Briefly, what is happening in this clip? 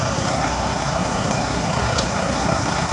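Sonalika DI 35 tractor's diesel engine running steadily at constant speed while it powers the hydraulic lift tipping a loaded soil trailer.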